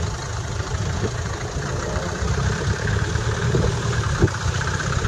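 Short-wheelbase Land Rover 90 engine running steadily at low revs as the vehicle crawls over rough muddy ground, with a few faint knocks.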